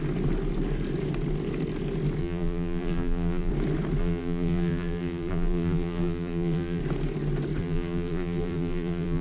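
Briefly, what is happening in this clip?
Bicycle tyres rolling along a dirt forest trail: a steady, low rumble.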